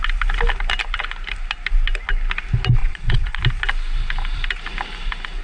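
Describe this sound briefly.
Tall dry grass rustling and crackling against the camera as it pushes low through the grass, with many irregular sharp clicks and a few dull bumps from handling.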